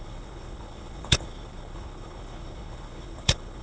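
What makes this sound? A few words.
mouse click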